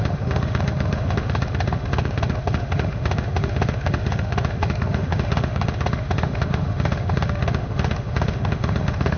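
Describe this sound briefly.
Sport motorcycle's engine running while riding through traffic.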